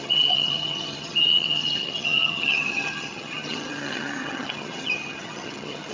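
Animal calls: a run of short, high, thin whistled calls about once a second, then a lower, drawn-out call with a couple of quick sliding squeaks just after it.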